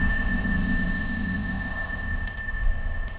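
A steady low hum with a fainter high whine above it, and a few soft clicks in the second half.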